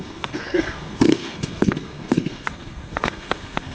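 Two Perkunas Thor 24-shot firework cakes firing together: an irregular run of sharp bangs and pops from shells launching and bursting, about a dozen in four seconds, the loudest about a second in.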